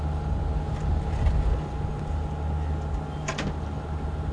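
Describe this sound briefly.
Low steady engine hum, as of a harbour boat's motor.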